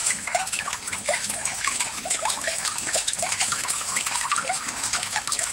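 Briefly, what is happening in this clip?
Running water splashing steadily over a turtle's shell, a constant rushing and splashing without pause.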